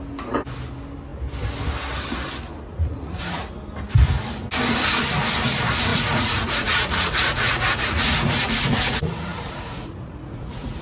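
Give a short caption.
A cloth rubbing over a kitchen cabinet shelf in quick back-and-forth wiping strokes. The wiping comes in several spells.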